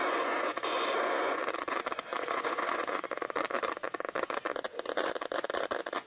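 Receiver noise from an Icom HF ham transceiver tuned in the 40-metre band: a loud, steady rushing hiss that about one and a half seconds in breaks up into a rapid crackling stream of pulses. It is the kind of interference that ham operators blame on broadband over power lines.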